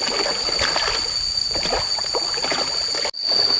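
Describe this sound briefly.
Fish splashing and slapping at the surface of a pond as feed is thrown to them, irregular small splashes throughout. A steady high-pitched whine runs over them the whole time.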